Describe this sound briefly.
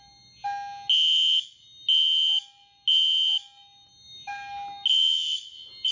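Fire alarm horn-strobes sounding after a manual pull station is pulled, blasting in a repeating on-off pattern.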